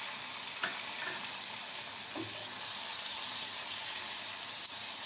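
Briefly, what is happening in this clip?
Onion paste frying in hot oil in an iron skillet, a steady sizzle, with a metal spoon stirring and now and then clicking against the pan.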